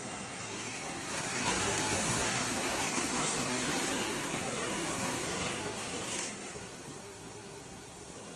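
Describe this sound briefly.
Ocean surf washing up the beach, swelling and ebbing in long surges, with wind buffeting the microphone.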